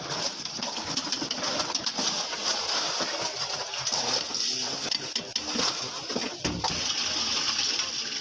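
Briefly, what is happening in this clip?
Lassi being churned by a drill-press mixer spindle in a steel jug: a steady sloshing, gushing rush of liquid, after yogurt is worked by hand and poured in from a steel vessel.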